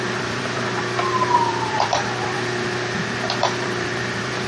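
Three computer mouse clicks, each a quick press-and-release pair: one at the start, one about two seconds in, one about three and a half seconds in, over a faint steady hum.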